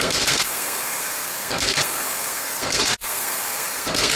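Aerosol spray-paint can hissing, with a steady spray broken by three louder bursts about a second apart. The sound drops out abruptly twice, as at edit cuts.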